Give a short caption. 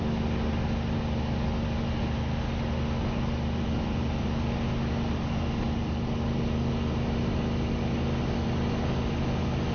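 Semi truck's diesel engine running under way, with road and wind noise on an exterior-mounted camera.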